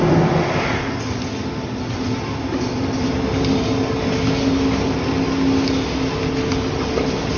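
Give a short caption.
Food depositing machine and factory machinery running.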